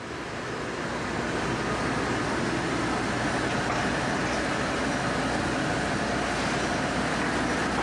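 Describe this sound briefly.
Steady machine noise of a foam convoluter running, with a few light knocks.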